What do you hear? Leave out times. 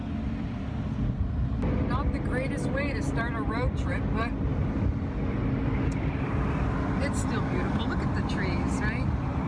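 Steady road and engine rumble inside a van driving on a wet, slushy highway. Short, high, wavering voice-like sounds come and go over it throughout.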